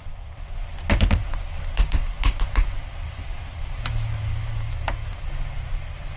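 A ball of soft air-dry terra cotta clay being patted and pressed between the palms into an egg shape: a run of sharp taps about half a second in and again between one and a half and two and a half seconds in, with a couple of fainter ones later.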